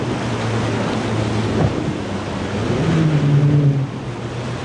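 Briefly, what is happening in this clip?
Outboard motors of passing powerboats running, the engine hum rising and falling in pitch, over the hiss of breaking surf and wind on the microphone.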